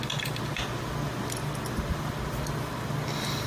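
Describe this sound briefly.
Small screwdriver turning the tiny screws that hold a water block to a graphics card: scattered light metallic clicks and ticks.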